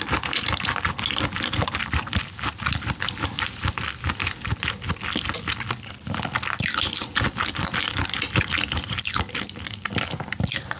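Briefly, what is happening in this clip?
A person chewing raw yellowtail sashimi right at the microphone: a steady run of moist, irregular mouth clicks and smacks with the odd louder bite.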